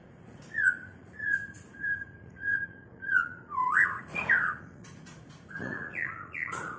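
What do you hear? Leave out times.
White-rumped shamas calling in courtship: short whistled notes and fast rattling trills, broken by pauses and a few sharp clicks, ending in a loud run of rapidly repeated notes.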